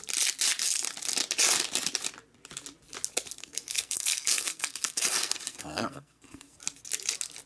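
Foil wrapper of a 2017 Topps Fire baseball card pack crinkling and tearing as it is opened by hand, in runs of rustling with two short pauses.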